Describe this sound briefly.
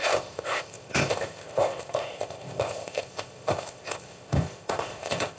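Handling of a cardboard hobby box and its plastic-wrapped mini-boxes: rustling and short light knocks as the mini-boxes are lifted out and stacked on a table.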